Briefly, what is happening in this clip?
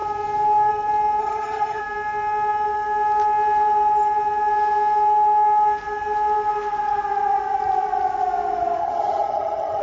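Civil-defence warning siren sounding one steady tone.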